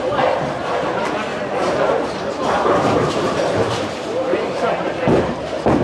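Busy bowling alley din: indistinct chatter of many voices, with a heavy thud a little after five seconds in.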